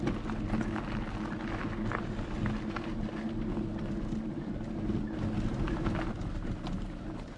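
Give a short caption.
Wind rushing over the microphone together with the rolling and rattling of a mountain bike's tyres on a rough gravel and stone trail, with scattered clicks.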